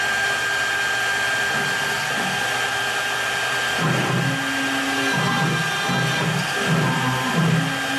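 CNC router spindle running with a steady high whine as its bit starts to carve into a plywood board. From about four seconds in, lower tones come and go and shift in pitch every half second or so as the machine's axes move through the cut.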